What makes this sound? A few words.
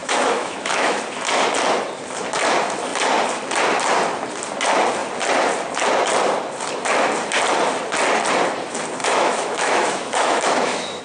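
foot stamping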